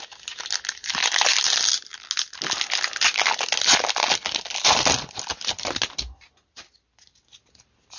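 Foil wrapper of a Magic: The Gathering collector booster pack being torn open and crinkled, a dense crinkling that runs for about six seconds and is loudest in the middle. After it, a few soft clicks as the cards are handled.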